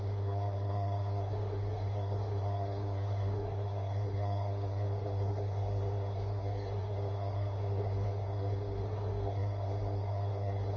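Steady low hum with faint steady tones and a hiss, unchanging throughout, with no distinct events.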